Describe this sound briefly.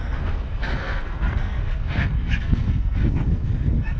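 Wind buffeting the microphone in a steady low rumble, with a runner's footsteps crunching on a dirt path.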